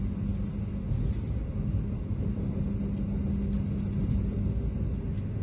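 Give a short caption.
Moving Purwojaya passenger train heard from inside the coach: a steady running rumble with a low, even hum underneath.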